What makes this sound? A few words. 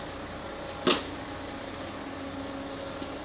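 machine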